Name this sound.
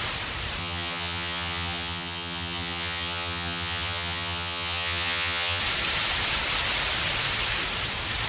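city ambience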